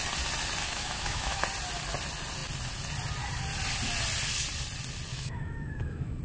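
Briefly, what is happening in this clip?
Sauce poured into a hot wok of sautéing ingredients, which sizzles steadily.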